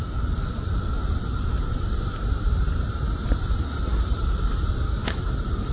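Steady, unbroken chorus of Brood X periodical cicadas droning, over a low rumble of wind on the microphone, with a single sharp click about five seconds in.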